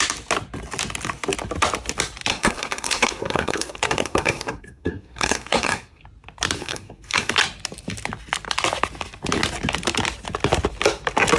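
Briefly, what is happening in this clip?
Inflated latex modelling balloons being twisted and squeezed by hand: irregular rubbery rubbing and crackling in quick bunches, with short pauses between.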